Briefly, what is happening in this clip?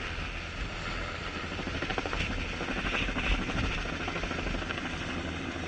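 Helicopter flying overhead, a steady drone of rotor and engine.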